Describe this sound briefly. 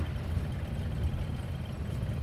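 Jeep's engine idling with a steady low rumble.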